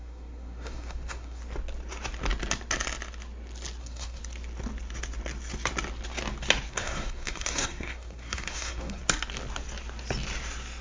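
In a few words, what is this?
bread roll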